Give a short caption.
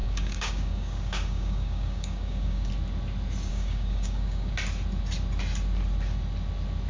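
Mukbang eating sounds: fingers working through rice and boiled pork.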